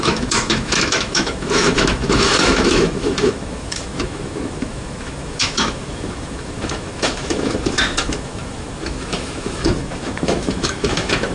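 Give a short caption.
Metal clicks, scrapes and rattles of hands working inside an Ultra XBlaster metal PC tower case: working loose a small metal drive-bay knock-out piece and fitting a DVD drive into its bay.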